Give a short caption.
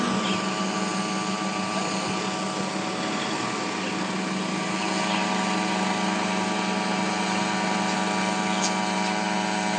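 Remote-controlled crop-spraying helicopter flying low on a spraying run, its engine and rotor giving a steady drone of many tones.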